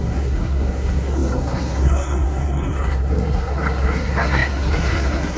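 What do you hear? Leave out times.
Steady low rumble of wind on the microphone, with faint distant voices and calls from people on the sledding slope.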